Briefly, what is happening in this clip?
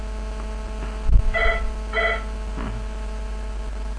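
Loud, steady electrical mains hum.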